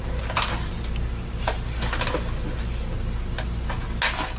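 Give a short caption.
An AR-15 rifle being handled while its rear takedown pin is pushed out.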